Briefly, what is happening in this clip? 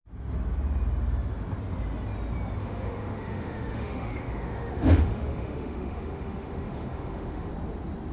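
Siemens S200 light-rail train arriving at a platform, its running tones falling in pitch.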